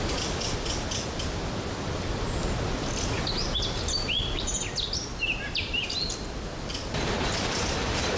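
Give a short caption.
Small woodland birds singing.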